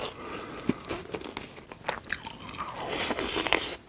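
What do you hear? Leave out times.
Close-miked eating: irregular crunchy bites and chewing, with sharp crackly crunches.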